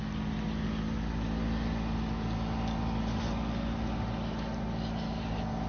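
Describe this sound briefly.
A steady low mechanical hum, like a motor running, with faint light ticking from a dog's claws on pavement as it walks on the leash.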